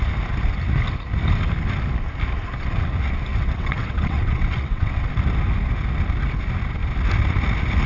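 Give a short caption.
Land yacht sailing across a dry lake bed.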